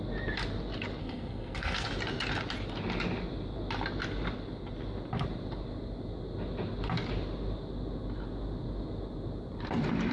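Hard plastic clicking and rattling of a bootleg Transformers Cybertron Optimus Prime toy as its parts are handled and folded, scattered clicks with a quick run about one and a half seconds in and another near the end.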